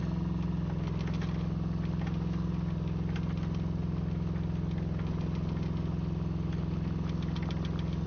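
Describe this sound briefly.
The 2004 Daewoo Solar 010 mini excavator's small Yanmar engine running at a steady speed while the machine travels on its tracks over snow, with scattered light clicking.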